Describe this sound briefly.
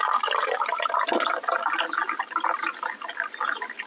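Coffee poured from a stainless-steel French press into a paper cup.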